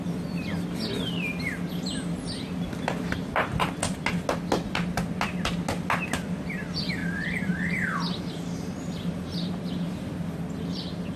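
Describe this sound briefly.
Small birds chirping with short falling calls, several times over.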